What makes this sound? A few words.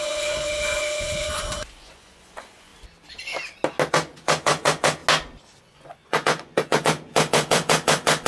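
drill press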